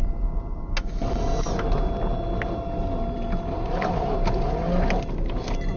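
Traxxas TRX-4 RC crawler's electric motor and gearbox whining under throttle for about four seconds, its pitch wavering up and down as it crawls over rocks, then cutting off.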